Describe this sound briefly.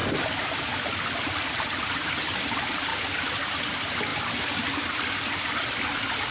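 Steady trickling of a shallow rocky stream.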